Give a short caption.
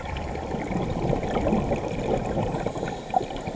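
A diver breathing through a scuba regulator, heard underwater and muffled. There is a short hiss on each inhale.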